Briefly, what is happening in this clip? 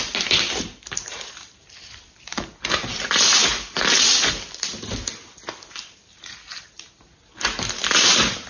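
Hands squeezing, stretching and pressing slime.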